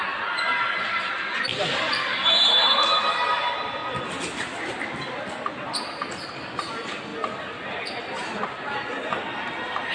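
Spectators' voices shouting and calling in a large reverberant sports hall during an indoor volleyball rally, loudest about two and a half seconds in. Through the rest come sharp knocks of the volleyball being struck and hitting the court.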